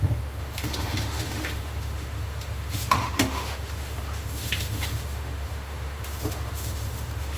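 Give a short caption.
Water at a rolling boil in a pot, bubbling and crackling over a steady low hum.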